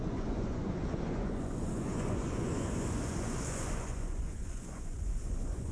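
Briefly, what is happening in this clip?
Ocean surf washing and hissing as foam rushes close around the camera, under heavy wind buffeting on the microphone.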